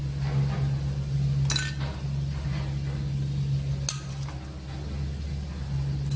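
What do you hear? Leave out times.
Metal cake cups clinking and tapping against plastic trays as steamed cupcakes are lifted and set down: a few sharp clinks.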